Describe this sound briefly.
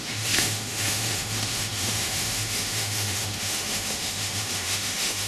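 A damp sponge scrubbed in steady circles over a leather car seat, working leather cleaner into the hide to lift ingrained dirt.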